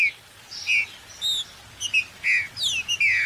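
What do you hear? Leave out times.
Green-winged saltator (trinca-ferro) singing.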